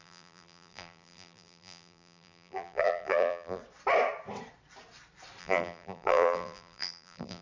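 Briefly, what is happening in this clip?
Dog barking in play at a toy ball.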